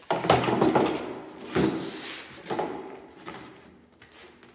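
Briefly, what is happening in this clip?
Lengths of white PVC pipe knocking and clattering together as they are carried and laid on a wooden workbench: a series of hollow knocks.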